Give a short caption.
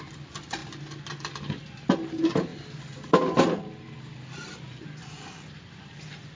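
A steady low machine hum, with sharp metallic knocks and clanks from a steel concrete-pipe mould being handled and set onto the iron rollers of a pipe-spinning machine.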